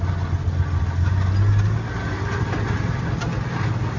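A 1971 International Harvester Scout II's AMC 232 inline-six running at low speed. The engine note rises a little and then eases back about two seconds in, and a couple of light clicks come near the end.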